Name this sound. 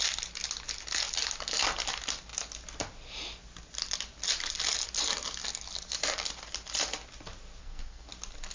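foil wrapper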